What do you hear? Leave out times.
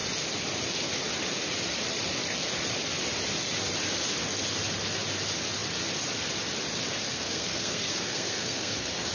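Steady rain falling on dense garden foliage: an even, unbroken rush of noise that holds at the same level throughout.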